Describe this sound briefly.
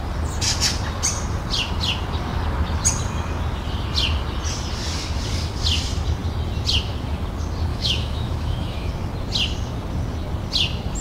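Birds chirping.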